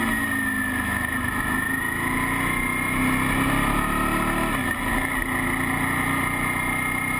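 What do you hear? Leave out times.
Motorcycle engine heard from on board while riding, its pitch rising and falling several times as the rider speeds up and eases off.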